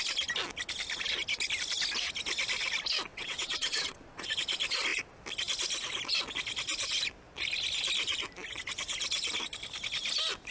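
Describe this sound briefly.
Black stork chicks in the nest giving a dense, rapid, rasping chatter of begging calls, broken by many brief pauses.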